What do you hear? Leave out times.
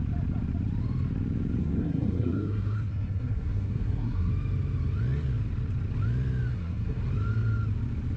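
Motorcycle engines on the move, led by the onboard Kawasaki Z900's inline-four running under way.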